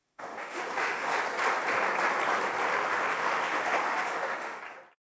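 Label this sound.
audience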